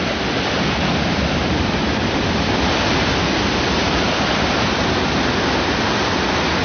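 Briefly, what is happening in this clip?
Ocean surf: a steady rush of waves breaking and washing ashore, swelling a few times as bigger waves break.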